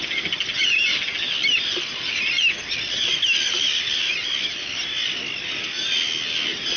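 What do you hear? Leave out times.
A seabird colony calling.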